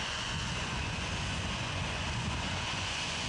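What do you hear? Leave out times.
Boeing 737-800's jet engines running at taxi power as the airliner rolls past close by.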